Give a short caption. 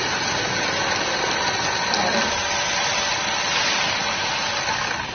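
Toy RC car's small electric motor and gears whirring steadily as it drives across a tiled floor, with two short breaks.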